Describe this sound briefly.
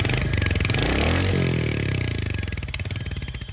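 Royal Enfield Hunter 350's single-cylinder engine heard at the silencer, idling with a steady thump and revved several times, each rise in pitch falling back to idle.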